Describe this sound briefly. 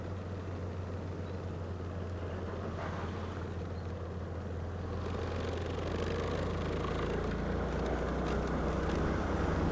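Heavy truck's engine and a scooter's engine running at low road speed, a steady low drone.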